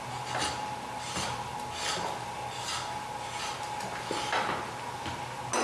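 A steel collet being screwed in by hand: soft rubbing strokes, about one every three quarters of a second, as the hand turns it. Near the end come two sharp metal clanks as steel tools are handled.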